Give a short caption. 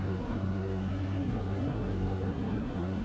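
Steady cockpit drone of a Cessna Conquest I's twin turboprop engines and propellers in flight, a strong low hum with steady higher tones.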